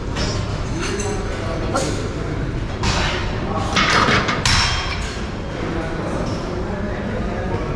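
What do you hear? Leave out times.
Gym room noise with indistinct voices, and scattered metallic clinks and knocks from a lat pulldown machine's weight stack.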